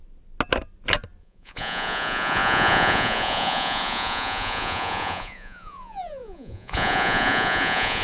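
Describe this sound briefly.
Dyson Cyclone V10 cordless stick vacuum running in several separate stretches: a steady rush of air with a thin high whine, each stretch cutting off abruptly.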